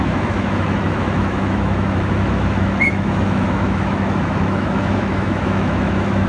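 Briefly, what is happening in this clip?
Hunter-class diesel railcar standing with its engine idling: a steady low hum.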